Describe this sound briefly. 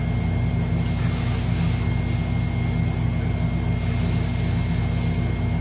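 A steady low machine hum with a thin high whine over it, and a few faint sharp clicks here and there.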